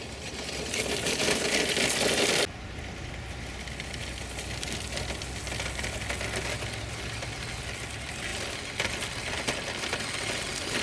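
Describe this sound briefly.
Electric motor and gearbox of a Tamiya Toyota Hilux radio-controlled truck running as it drives over gravel and stones.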